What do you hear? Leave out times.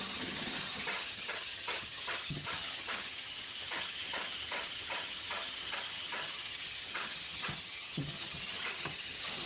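Insulation being blown through a hose into a netted wall cavity.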